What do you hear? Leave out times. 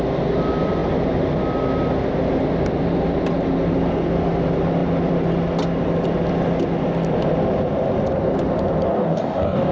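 Aircraft pushback tug driving across the airport ramp, its engine running steadily under heavy wind and road noise.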